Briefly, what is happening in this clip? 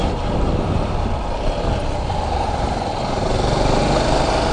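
Motorcycle engine running steadily at a gentle cruise, heard from the rider's seat with wind rushing over the microphone.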